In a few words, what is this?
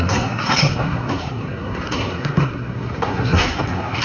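handling noise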